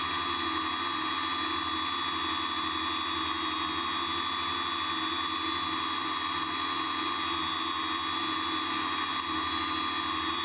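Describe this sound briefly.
Multirotor drone's electric motors and propellers whining steadily at a high pitch while it hovers, heard from the camera mounted on the drone.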